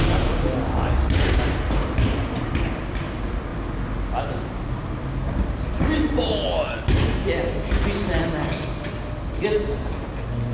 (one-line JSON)
{"title": "berlin, bürknerstraße: in front of radio aporee - night soccer in the street", "date": "2010-05-24 02:00:00", "description": "some youngsters playing soccer at night in front of my window. they try to hit something in the tree by kicking the ball.", "latitude": "52.49", "longitude": "13.42", "altitude": "45", "timezone": "Europe/Berlin"}